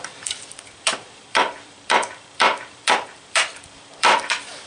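Carpenter's hatchet, modified to the undercut Chicken Hawk pattern, chopping a point onto the end of a sapling stake held on a wooden chopping block: sharp wooden chops about two a second, some eight in all, stopping near the end.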